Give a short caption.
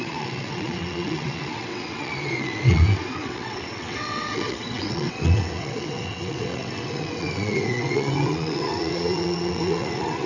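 Ender 3 Pro 3D printer running a print: its stepper motors whine in pitch that rises and falls over and over as the head traces round paths, over a steady fan whir.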